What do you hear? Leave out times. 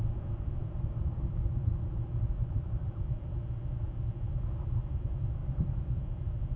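Steady low rumble of outdoor background noise picked up by a nest camera's microphone.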